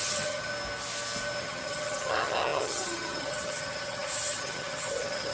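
Vacuum cleaner running with a steady whine, its hose nozzle rubbing over a cat's fur in several short bursts of hiss.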